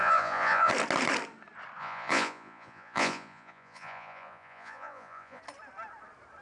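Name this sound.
geese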